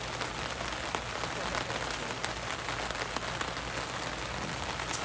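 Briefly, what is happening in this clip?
Steady rain: an even hiss dotted with small drop ticks.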